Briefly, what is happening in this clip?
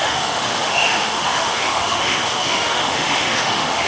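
A dense, steady chorus of many small bird calls and chirps, with no single call standing out above the rest.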